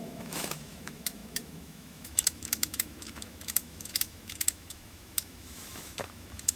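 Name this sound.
handling noise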